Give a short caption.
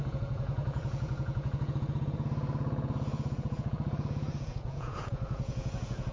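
Royal Enfield Bullet's single-cylinder engine running at low speed with a steady pulsing beat.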